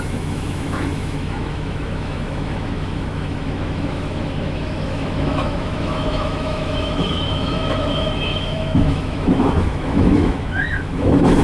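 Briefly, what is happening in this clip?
Diesel multiple unit running at a steady pace, its engine and running gear giving a constant low hum.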